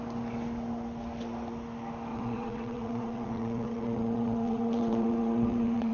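A steady mechanical hum made of several held tones. It grows a little louder in the second half, and another tone joins about five seconds in.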